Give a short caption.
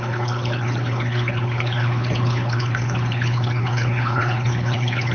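Aquarium filter running: a steady low hum with water trickling and dripping into the tank.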